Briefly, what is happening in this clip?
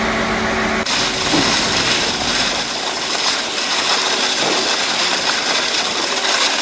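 Heavy diesel truck engines at a concrete pour, from the mixer and pump trucks, running with a steady hum at constant revs.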